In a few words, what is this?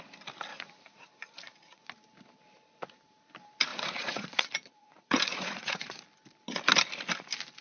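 pick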